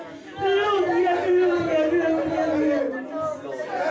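A woman's voice over a microphone, tearful and drawn out into long wavering tones with no clear words, as she weeps and prays.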